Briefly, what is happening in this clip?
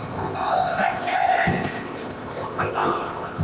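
Outdoor football match sound: players' shouts carrying across the pitch, with a couple of dull ball-kick thuds.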